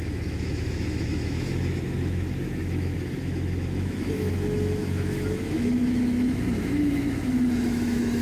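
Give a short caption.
Manitou MLT741-120 LSU telehandler's diesel engine working while loading manure, its revs rising and falling as it drives and lifts, with steady stretches in between.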